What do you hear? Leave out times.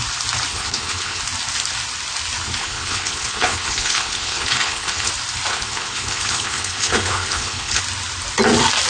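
Egg fried rice sizzling in a frying pan.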